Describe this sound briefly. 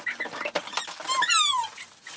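A cardboard box being handled while plastic packaging is stuffed into it and the flaps are folded: rustling and crinkling with knocks, and short high squeaks.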